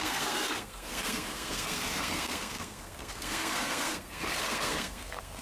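Seat-belt webbing rustling and sliding as it is pulled and handled, in a few soft swells of noise.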